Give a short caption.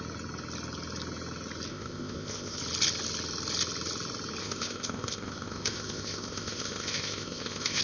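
A wooden paddy leveler and hoe scraping and splashing through wet rice-field mud in short irregular strokes, over a steady engine drone in the background.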